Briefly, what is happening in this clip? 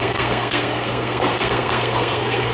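A deck of oracle cards being shuffled and handled by hand: scattered soft taps and flicks of the cards.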